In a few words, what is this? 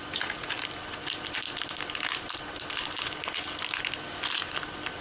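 plastic wrapper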